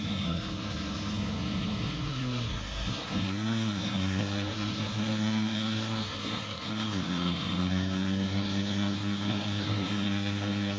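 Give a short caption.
Small off-road 4x4's engine revving up and down again and again as it churns through deep mud, the revs rising and falling in long swells under load.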